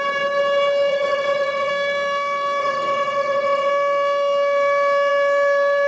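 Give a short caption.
Civil defence siren wailing.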